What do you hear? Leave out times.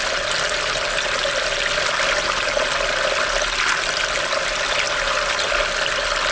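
Steady rain falling, heard as an even hiss through a trail camera's built-in microphone.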